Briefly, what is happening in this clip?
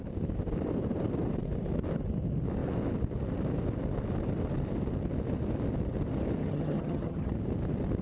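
Wind rushing over the camera's microphone during a paraglider flight: a loud, steady, deep buffeting.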